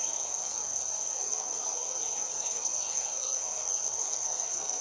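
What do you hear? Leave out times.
Continuous high-pitched drone of cicadas, steady throughout.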